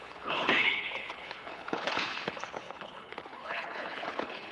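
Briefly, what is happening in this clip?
Ball hockey play.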